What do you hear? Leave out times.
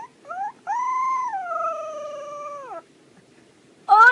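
Husky puppy howling: a few short yips.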